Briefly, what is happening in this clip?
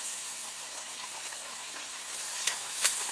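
Chicken karaage deep-frying in a pot of oil, sizzling.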